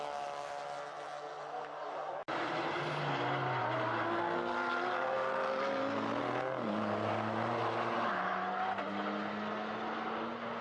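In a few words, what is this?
race car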